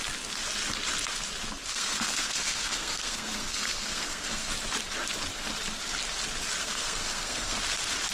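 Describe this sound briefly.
Bicycle tyres rolling over a trail covered in dry fallen leaves: a steady crackle of many small clicks.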